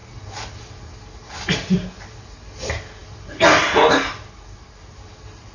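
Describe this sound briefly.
Kitchen knife cutting food on a cutting board: scattered light taps and clicks of the blade against the board.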